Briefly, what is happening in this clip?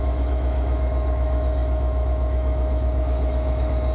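An M62-type (ST44) diesel locomotive's engine running under load, a loud steady drone as it hauls a freight train.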